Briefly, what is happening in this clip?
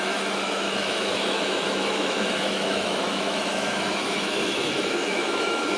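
Roborock S7 MaxV Ultra robot vacuum running as it drives along: a steady suction whir with a constant low hum underneath.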